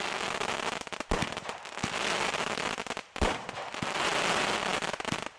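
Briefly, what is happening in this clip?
A TNT Thunderbore 60-shot firework cake firing.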